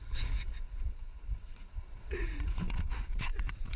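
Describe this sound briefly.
Sea surf washing against shore rocks, with wind buffeting the microphone.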